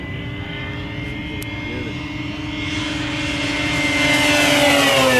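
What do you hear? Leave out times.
Radio-controlled model warbird making a pass.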